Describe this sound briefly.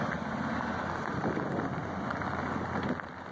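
Corvette V8 engines running at low speed as a line of cars rolls slowly past, with background voices and some wind on the microphone.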